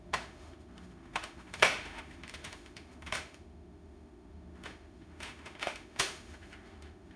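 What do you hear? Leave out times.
Sharp clicks, knocks and short clattering rattles of a spring airsoft rifle's parts being handled and taken apart, the handguard and muzzle parts coming off, irregularly spaced.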